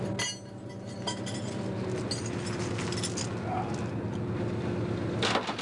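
The antique International fire engine's engine runs steadily at idle, with several sharp metallic clinks over it. The loudest pair of clinks comes about five and a half seconds in.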